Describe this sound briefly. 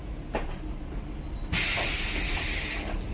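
115-series train's pneumatic sliding doors closing.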